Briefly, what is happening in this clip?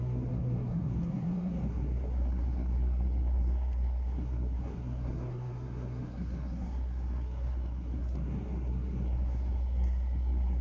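A diesel engine running steadily with a deep, even hum.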